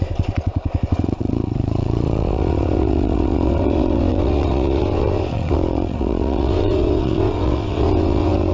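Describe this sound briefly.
Dirt bike engine running under load on a steep, rough trail climb, its pitch rising and falling with the throttle.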